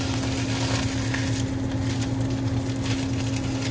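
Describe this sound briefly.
Food sizzling on an induction hob: a steady frying hiss with a low electrical hum under it and a couple of sharp utensil clicks.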